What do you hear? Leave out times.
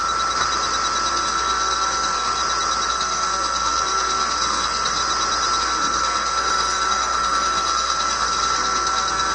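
Steady hiss and low hum of a broadcast audio feed with no talk on it, with a constant high-pitched tone running through it.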